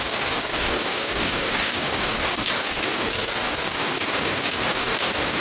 Herserange, France - Rain symphony - III - Presto
This is a one hour sound of the rain onto the gigantic roofs of an abandoned factory. This warehouse is the Herserange wire drawing plant, located in Lorraine, France. It has been in a state of abandonment for 20 years. In 1965, Longwy area was the lifeblood of 26,000 steelmakers. Today, absolutely everything is dead. Areas are devastated, gloomy and morbid.
Fortunately, I had the opportunity to make a poetic visit, since I had the rare and precious opportunity to record the rain in all its forms. The gigantic hangar offers a very large subject, with many roof waterproofing defects.
I made two albums of this place : a one-hour continuity of rain sound (the concerto) and a one-hour compilation of various rain sounds (the symphony). Here is the sound of the symphony.
III - Presto